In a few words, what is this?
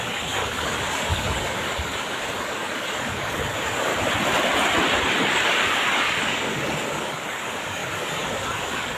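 sea waves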